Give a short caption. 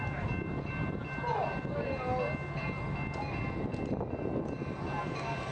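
Metra push-pull commuter train arriving.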